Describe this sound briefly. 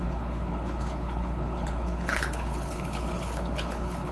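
Cats eating corn kernels: a few scattered, short wet clicks and smacks of chewing, heard over a steady hum.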